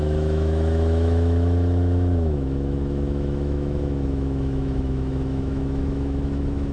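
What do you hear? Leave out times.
Ford F-150's 3.5L EcoBoost twin-turbo V6 through an MBRP Pro Series 3-inch stainless cat-back exhaust, accelerating hard through the gears.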